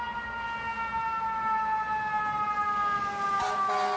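Fire engine siren wailing: its tone, just risen, falls slowly. About three and a half seconds in, a lower, louder horn blast joins.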